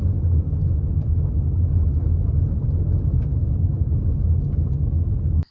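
Vehicle road noise from inside the cab while driving a gravel road: a loud, steady low rumble of tyres on gravel and the running vehicle, with a few faint ticks. It cuts off suddenly near the end.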